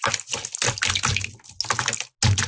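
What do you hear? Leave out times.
Hands squeezing and kneading a blob of glittery slime: rapid, irregular crackling and popping clicks in clusters.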